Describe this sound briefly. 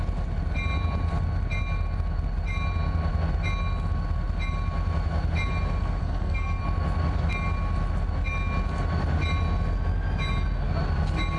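NYSW diesel locomotives running slowly as the train pulls away.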